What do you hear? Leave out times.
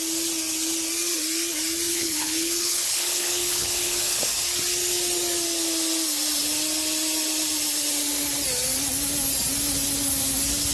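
Corded electric angle grinder working rusty iron on an old trolley, its motor pitch dipping and recovering as it is pressed into the metal.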